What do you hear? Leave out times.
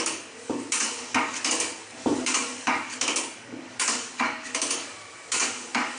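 Manual band-saw tooth setter being worked by its hand lever.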